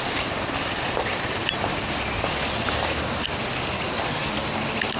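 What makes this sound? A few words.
insects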